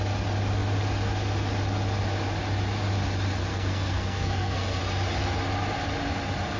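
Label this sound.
excavator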